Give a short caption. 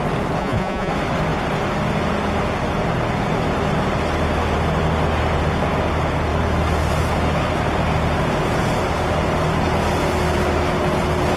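A 330-metre container ship's engine droning low and steady as the ship passes close by, under a rushing hiss of water and wind.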